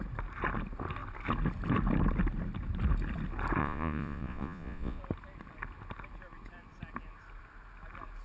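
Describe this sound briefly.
Paddle strokes and river water splashing and knocking against a stand-up paddleboard, heard close on a camera mounted on the board, with irregular thumps and wind buffeting the microphone.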